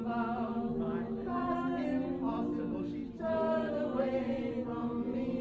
cologne, filmhaus, filmhaus choir
first performance of the cologne based filmhaus choir conducted by guido preuss - recording 01
soundmap nrw - social ambiences and topographic field recordings